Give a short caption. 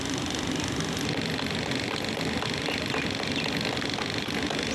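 Roti dough being slapped back and forth between the palms to stretch it for the tandoor.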